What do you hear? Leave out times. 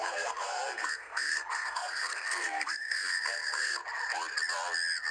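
An indistinct voice talking continuously over a steady high-pitched tone.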